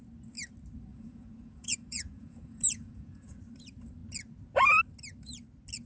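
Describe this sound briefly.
Common mynas at a nest of newly hatched chicks.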